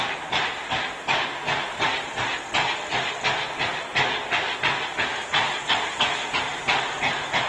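Steam locomotive working a train, its exhaust chuffing in a steady rhythm of about three beats a second, each beat a sharp hiss of steam.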